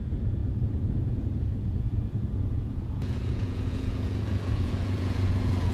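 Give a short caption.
A steady low engine drone, with wind noise on the microphone.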